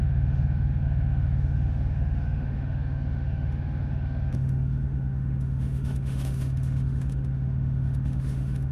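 Semi truck's diesel engine running steadily with a low, even hum. A faint high whine alongside it stops about halfway through, and a few light clicks follow near the end.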